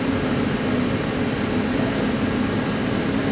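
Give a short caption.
Lathe grooving a 42CrMo4 steel workpiece with a Walter carbide grooving insert.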